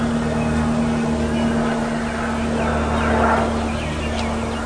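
Steady hum of a running engine at one even pitch, with a few faint high chirps in the second half.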